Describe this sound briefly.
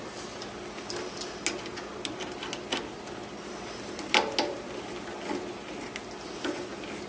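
A screwdriver and small screws clicking and clinking against the metal hook assembly of a Cowboy CB3200 leather sewing machine as the retaining screws are driven back in. Sparse light clicks with a few sharper clinks.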